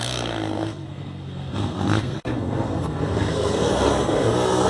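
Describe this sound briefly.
Racing ATV engines revving up and down as the quads run the dirt track, pitch rising and falling with throttle and gear changes, several machines overlapping.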